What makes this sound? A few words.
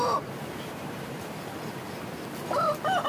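rooster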